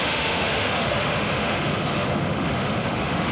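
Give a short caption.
Ryanair Boeing 737 jet engines running at high power on its takeoff roll: a loud, steady roar with a strong hiss.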